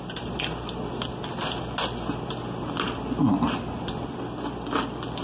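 Close mouth sounds of biting into and chewing a Chicago-style hot dog: scattered soft wet clicks and crunches, with a brief low hum from the eater about three and a half seconds in.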